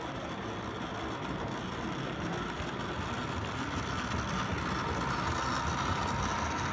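Model steam locomotive and its train of freight cars running along the track: a steady mechanical running noise of motor and wheels on rails that grows louder as the train comes closest, about two-thirds of the way through.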